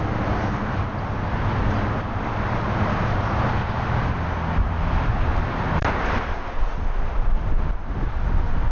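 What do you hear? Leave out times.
Wind blowing on a handheld camera's microphone outdoors.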